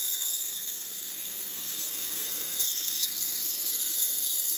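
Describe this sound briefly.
Pégas fine-cut band saw running, its fine-tooth blade cutting through a butterfly-profiled wooden block to slice off a thin veneer piece.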